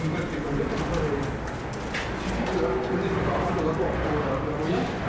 Toulouse, France - crossing under the highway
in the centre of the pedestrian crossing under the highway
Captation : ZOOMH6
France métropolitaine, France, 30 January 2022